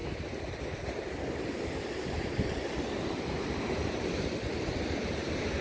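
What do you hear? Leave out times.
Wind buffeting the microphone over surf breaking on a shingle beach, the wind rumble growing a little stronger through the clip.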